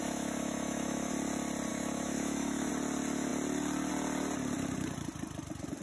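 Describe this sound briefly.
Freshly rebuilt Briggs & Stratton Raptor 3 single-cylinder race engine with a long two-stage header pipe, running steadily at a raised speed.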